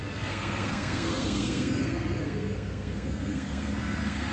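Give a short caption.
A line of tractors and cars passing on a wet road: engines running.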